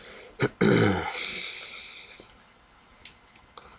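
A person's throat sound close to the microphone: a short sharp burst about half a second in, then a louder, low-pitched throaty burst about a second in that fades out over the next second and a half.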